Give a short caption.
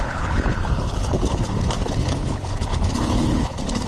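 Dirt bike engine, heard from a camera on the bike, revving up and down continually with the throttle, with short easings off between pulls.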